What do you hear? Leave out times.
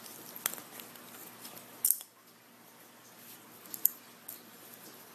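Close handling noise of hands moving a rag doll and a plastic toy chick on a blanket: soft rustling with a few sharp clicks.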